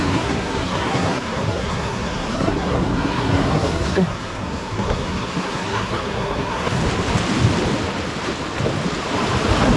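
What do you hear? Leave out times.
Choppy lake water washing and splashing against shoreline rocks, with wind buffeting the microphone in a steady rush.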